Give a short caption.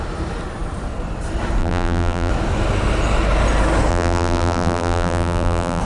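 KTM motorcycle being ridden.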